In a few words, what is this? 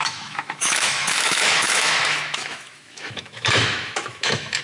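impact wrench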